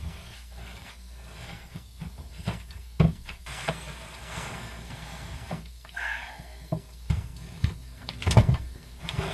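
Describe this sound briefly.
Heavy Chevy Volt battery module slid over a plywood board and shoved into its compartment: scattered knocks and thumps with stretches of scraping in between.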